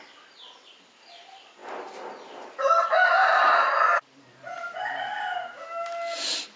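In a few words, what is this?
rooster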